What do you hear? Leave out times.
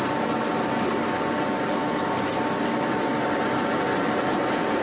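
Electric air blower of a blacksmith's coal forge running with a steady hum and rush of air, with a few faint tool clinks.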